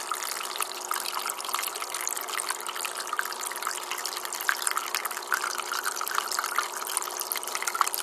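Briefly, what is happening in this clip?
Water trickling and splashing steadily as it cascades down the tiered basins of a small resin tabletop waterfall fountain.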